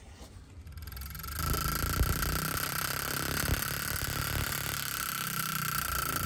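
The spark plug out of a 1923 Fairbanks Morse hit-and-miss engine, held against the engine and sparking in a continuous stream as the ignition buzzes with a steady high note. It is a test that the regapped plug still fires. The buzz starts suddenly about a second in, and there is a single click partway through.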